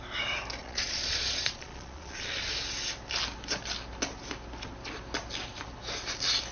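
Close-up mouth sounds of a person chewing tteokbokki (chewy rice cakes in a sticky spicy sauce): wet smacks and many short sharp clicks, with a hissy breath or slurp about a second in. A low steady hum sits underneath.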